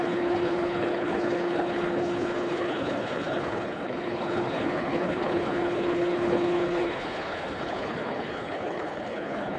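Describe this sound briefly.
Boeing 767-300ER jet engines running at taxi idle with a steady roar and a strong low hum.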